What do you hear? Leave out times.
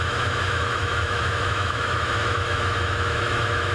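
Single-engine aerobatic propeller plane in flight: piston engine and propeller running steadily, mixed with wind rush over the wing-mounted camera.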